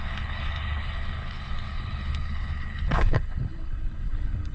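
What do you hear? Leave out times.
Underwater sound heard by a spearfisher's camera while swimming over a reef: continuous muffled water movement and gurgling. A few sharp knocks come through.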